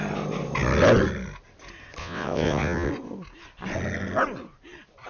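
A husky-type dog growling in play: about four drawn-out vocal growls that bend up and down in pitch, the loudest about a second in. It is play growling, all growly and no bitey.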